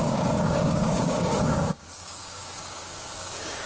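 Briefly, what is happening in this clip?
Axe body spray aerosol burning as it is sprayed into a flame: a click.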